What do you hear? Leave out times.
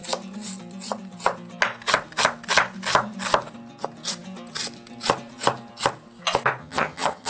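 Chinese cleaver chopping onion on a wooden cutting board.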